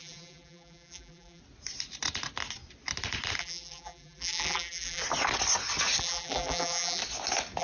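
Paper pages of a picture book rubbing and crinkling as a hand grasps a page and turns it: a run of soft scratchy rustles starting about two seconds in, busiest near the end.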